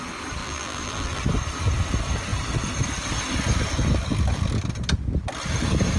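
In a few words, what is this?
wind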